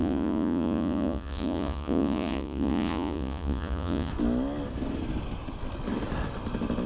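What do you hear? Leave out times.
KTM dirt bike's engine close up, revving up and down over and over as it is ridden through snow.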